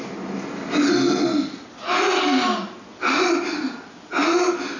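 A man gasping hard for air four times, heavy voiced gasps about a second apart, as on suddenly waking and coming back to life.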